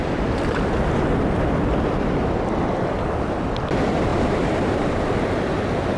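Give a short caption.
Small surf breaking and washing over shallow sand flats: a steady rushing wash of water.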